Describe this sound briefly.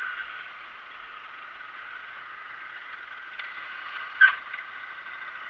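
Dirt bike engine running steadily at low speed.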